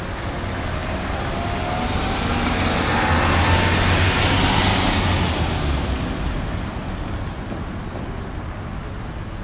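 A motor vehicle passing by: a rush of engine noise that swells, peaks about three and a half to four and a half seconds in, and fades away.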